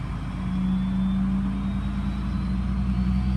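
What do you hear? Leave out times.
An engine running steadily and growing louder, as a vehicle comes closer.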